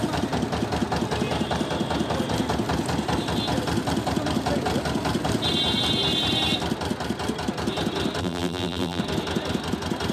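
Engine-driven sugarcane juice crusher running steadily with a fast, even chugging while cane is pressed through its rollers. A higher-pitched tone sounds for about a second around five and a half seconds in.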